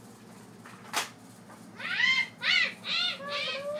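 A child's high, screechy cackling laugh voicing the witch puppet: about five short cackles from about halfway through, ending in one longer drawn-out falling note. A single sharp knock comes about a second in.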